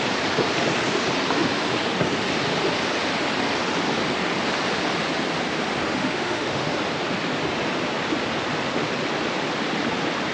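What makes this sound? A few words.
rushing water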